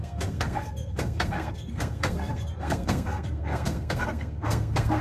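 Lowrider hopping on its hydraulics: an irregular run of sharp knocks and clanks, several a second, over a steady low rumble.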